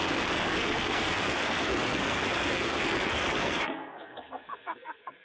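A semi-automatic rifle being bump-fired in one long rapid burst of about four seconds, the shots so fast and loud that the recording clips and they blur into one continuous blast, stopping abruptly.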